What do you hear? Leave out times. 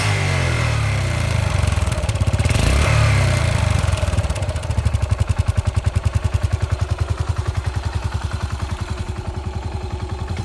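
A 2016 Yamaha SR400's air-cooled single-cylinder engine being kick-started: a few knocks of the kick starter.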